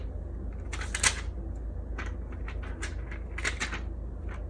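Clear plastic film handled by hand, a series of short crinkles and clicks, the loudest about a second in and another cluster just before the end, over a steady low hum.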